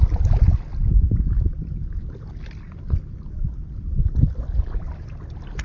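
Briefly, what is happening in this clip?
Wind buffeting the microphone in irregular low gusts.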